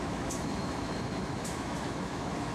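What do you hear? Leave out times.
Freight train rolling past at close range: a steady rumble with repeated clicks of steel wheels passing over rail joints.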